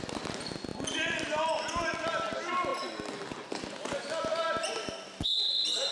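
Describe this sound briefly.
Basketball game sounds: a ball bouncing on the court floor among players' and spectators' voices, with short high squeaks now and then.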